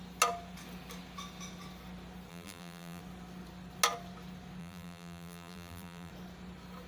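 Two sharp metallic clinks about three and a half seconds apart, as hands work the hand priming pump on the fuel filter head of an Isuzu 4HF1 diesel to bleed air from the fuel system. A steady low hum sits underneath.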